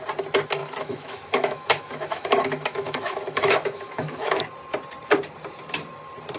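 Power cord being unwound from the cord wrap on a plastic air mover's housing: irregular taps, knocks and rubbing as the cord and plug hit and drag across the plastic shell, over a faint steady hum.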